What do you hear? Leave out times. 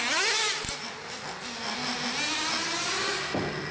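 Traxxas Slayer nitro RC truck's small TRX 3.3 glow engine revving hard several times as the truck is driven about, each rev a rising high-pitched whine, over a steady buzz of the engine.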